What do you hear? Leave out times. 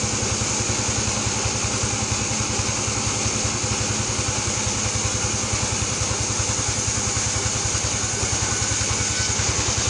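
Vertical band sawmill running steadily while sawing an albasia log into boards: a continuous machine drone with a constant high whine.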